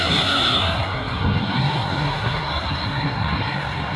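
Off-road 4x4 engine running steadily, with a short hiss near the start.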